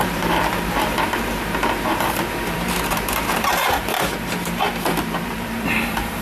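Plastic clicks and knocks from hands pushing and handling parts inside an opened colour laser printer, with the loudest clatter about three and a half seconds in. A low steady hum runs underneath.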